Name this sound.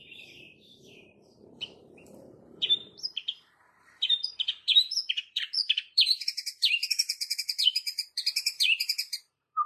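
songbird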